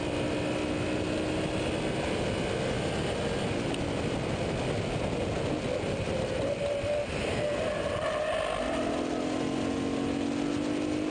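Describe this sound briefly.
BMW M3's engine heard from inside the cabin at hard throttle on a track lap. Its pitch climbs through the revs and drops back at each gear change, again and again.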